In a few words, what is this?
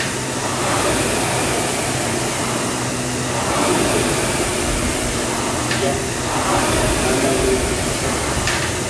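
rowing machine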